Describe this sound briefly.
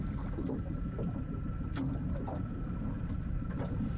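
Small aluminium boat sitting on calm water: a steady low rumble with scattered light knocks and slaps against the hull, and a faint steady high whine throughout.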